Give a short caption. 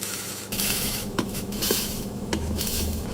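Gloved hands handling a copper-foiled glass box on a wooden board.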